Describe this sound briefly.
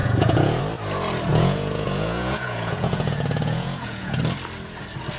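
Trials motorcycle engine revving up and down over and over as it is ridden slowly through a rocky section, its pitch rising and falling with the throttle.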